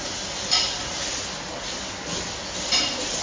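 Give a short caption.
Cotton wad rubbing acrylic resist onto vegetable-tanned leather, a soft scrubbing hiss, broken by a few light knocks.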